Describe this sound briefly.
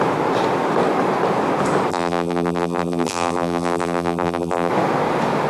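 Dry-erase marker scratching and squeaking in short strokes on a whiteboard as words are written, over steady background room noise.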